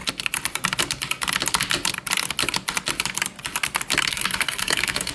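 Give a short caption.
Typing on a Corsair K100 RGB gaming keyboard with OPX optical linear switches: a rapid stream of key presses, broken by a few brief pauses.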